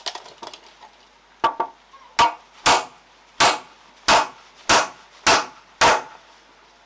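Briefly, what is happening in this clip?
Hammer driving nails into wooden planks.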